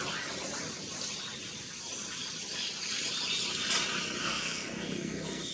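Steady rushing background noise with a short sharp click about three and a half seconds in.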